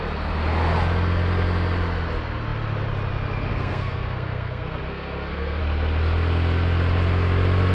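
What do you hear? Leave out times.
Honda Click i scooter's single-cylinder engine running under way.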